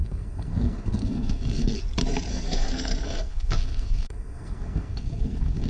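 Stunt scooter wheels rolling over a concrete footpath with a low rumble, and a few sharp clacks of the scooter hitting the concrete, the loudest about two seconds in and just before the end.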